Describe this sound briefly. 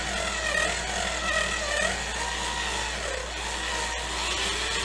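Small high-speed drill running continuously as it drills out the rivets of a 1:64 diecast toy car. Its high whine holds steady while lower tones waver up and down in pitch as the bit bites and eases.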